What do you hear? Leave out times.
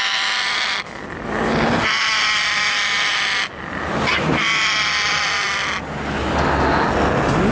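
African grey parrots calling loudly in a cage: a string of long calls, one after another with short breaks between them, the last few rougher and noisier.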